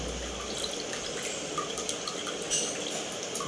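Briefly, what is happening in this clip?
A steel ladle scraping and pressing thick wood apple pulp through a plastic tea strainer, with small clicks of metal on the strainer and juice dripping into a glass, over steady background noise.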